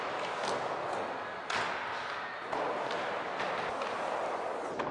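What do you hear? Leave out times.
Skateboard wheels rolling on a wooden vert ramp with a steady rushing rumble.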